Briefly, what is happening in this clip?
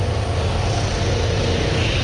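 Steady low engine rumble.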